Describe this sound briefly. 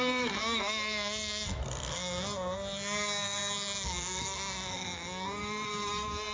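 A 26cc two-stroke gasoline engine on a 48-inch Pro Boat RC speedboat running at speed. Its high engine note rises and falls again and again as the throttle changes and the boat makes its passes.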